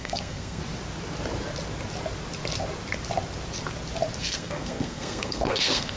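Dogs' mouths and noses right at the microphone: faint scattered clicks and wet mouth sounds from chewing and licking, then a couple of louder sniffs near the end as a border collie's nose reaches the microphone.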